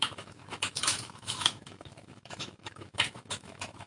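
Close-up eating sounds of khichdi eaten by hand: wet chewing and mouth clicks, with fingers working the soft rice and lentils on a steel plate, as irregular short clicks several times a second.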